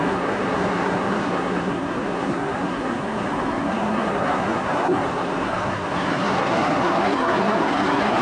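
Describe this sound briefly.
Double-decker bus's diesel engine running as it moves off and drives past, with street traffic around it.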